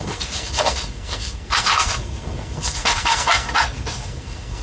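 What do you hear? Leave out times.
Paintbrush strokes.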